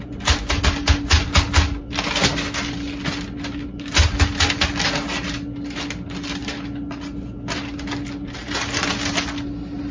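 A sheet of paper crinkling and rustling in the hand in repeated crackly bursts, then a couple of light knocks near the end.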